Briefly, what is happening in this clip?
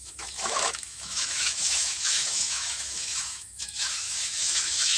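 Plastering trowel scraping and smoothing across wet cement render, a rough swishing rasp in repeated strokes with short breaks between them.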